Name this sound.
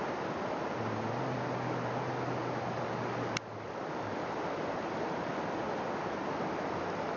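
river ambience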